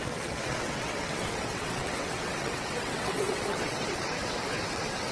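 Fountain jet splashing down into its basin: a steady rush of falling water.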